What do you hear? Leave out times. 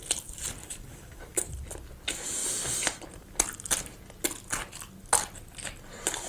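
Close-miked chewing of sausage, with wet mouth clicks and lip smacks.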